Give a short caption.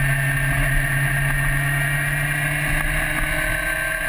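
1998 Honda CBR900RR Fireblade's inline-four engine running under way, its pitch rising and falling gently with the throttle through a run of corners, mixed with wind rushing over the helmet-mounted microphone.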